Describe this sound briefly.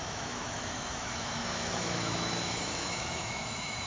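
Esky Honeybee CP2 electric RC helicopter in flight.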